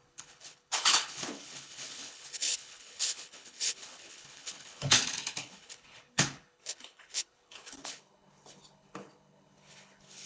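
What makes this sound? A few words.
griddle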